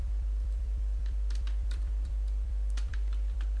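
Computer keyboard keys being typed in scattered, irregular clicks, over a steady low electrical hum.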